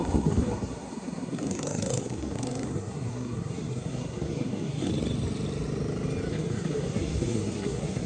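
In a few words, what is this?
mini car engine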